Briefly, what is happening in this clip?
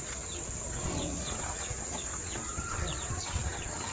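Rural outdoor ambience: a steady high insect drone with birds chirping in short calls, and soft footstep thumps on a dirt path.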